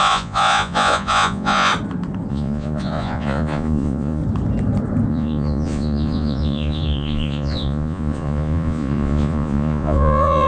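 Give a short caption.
Backyard chickens in a coop.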